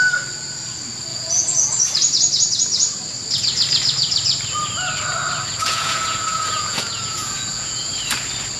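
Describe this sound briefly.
Rural outdoor ambience.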